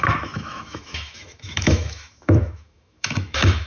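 Wooden pieces knocking and being set down on a wooden workbench as a push-block jig is handled. The knocks are sharp and separate, about six in four seconds, each with a short ringing tail.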